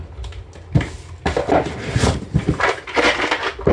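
A cardboard game box being handled and closed: scattered taps, clicks and a stretch of rustling as the lid goes on, then a louder knock near the end as the box is set down on the table.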